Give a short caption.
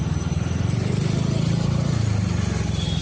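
Street traffic: the steady low engine rumble of nearby motorcycles and cars.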